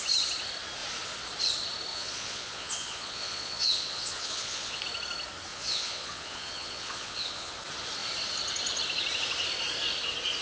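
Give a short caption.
Birds chirping and trilling.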